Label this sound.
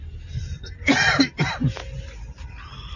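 cough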